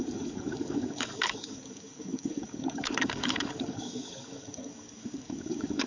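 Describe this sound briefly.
Muffled underwater sound from a submerged camera.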